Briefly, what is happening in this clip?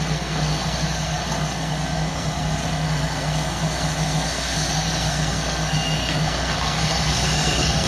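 Claas Lexion combine harvester's engine running steadily as the machine manoeuvres to take up its header.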